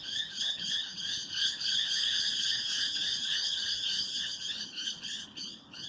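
An animal calling with a rapid, steady run of high chirps, several a second.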